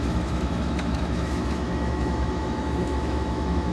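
Steady low hum of room background noise, with a faint click about a second in.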